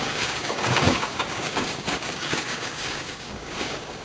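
A cloth rubbing and rustling over a small cocobolo box held in a lathe chuck, in soft, irregular scrapes and light handling knocks.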